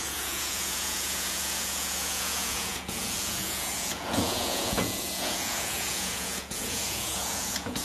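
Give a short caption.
Carpet-cleaning extraction wand spraying hot water into carpet and vacuuming it back up. A loud steady hiss and rush of air runs over the machine's low steady hum.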